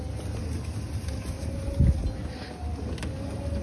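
Small utility cart driving over grass, a steady low rumble with wind on the microphone; a single thump about halfway through.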